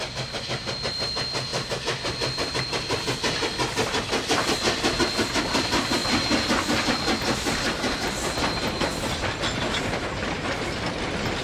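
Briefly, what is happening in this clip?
Narrow-gauge steam locomotive.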